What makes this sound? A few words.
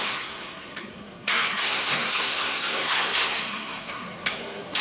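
rivet gun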